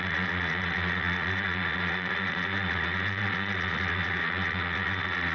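Multirotor drone's electric motors and propellers whirring steadily in flight, heard from a camera mounted on the drone's own frame.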